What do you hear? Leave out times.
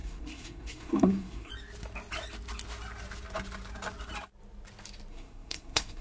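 Fabric backpack rustling and scraping as it is handled and turned over.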